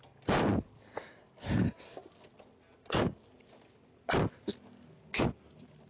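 A man breathing out hard in short, forceful puffs, one with each rep of a bodyweight dip, about five times at a steady pace of just over one a second.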